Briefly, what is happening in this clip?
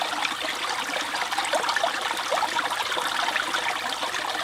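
A small shallow brook babbling steadily over pebbles, a continuous bright trickling and gurgling of water.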